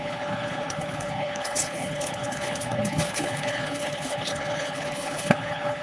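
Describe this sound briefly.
Self-adhesive film being handled and cut with a utility knife on a cabinet door panel: scratchy rustling and scattered small clicks over a steady hum.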